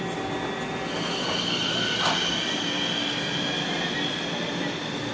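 Centram low-floor tram (car 9001) rolling past at close range, its steel wheels squealing steadily at a high pitch on the rails from about half a second in over a running rumble, with a sharp click about two seconds in.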